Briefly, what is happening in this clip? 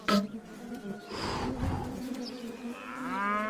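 A cow mooing.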